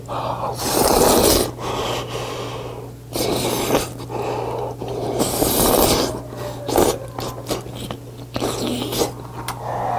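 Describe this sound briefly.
A person eating hot kalguksu noodles: several loud slurps spread through, with wet chewing in between.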